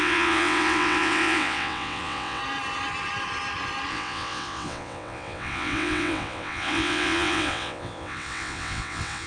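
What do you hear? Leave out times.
Electric gear motors of a Huina 1593 remote-control excavator whirring as the cab swings and the boom and arm move. The whirring comes in short runs that start and stop, each a steady hum with a higher gear whine.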